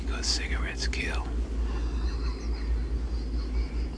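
Film soundtrack: a man's voice says a few words in the first second and a half, over a steady low rumble that runs underneath.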